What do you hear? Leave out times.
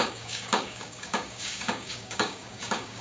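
A paintbrush stippling resin into fibreglass mat on a mould.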